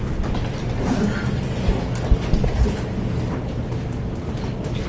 University of Colorado Boulder, Regent Drive, Boulder, CO, USA - UMC Computer Lab
4 February 2013, 14:00